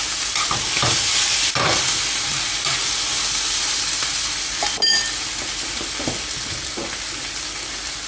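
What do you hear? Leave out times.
Food sizzling in a frying pan, with a utensil knocking and scraping against the pan as it is stirred.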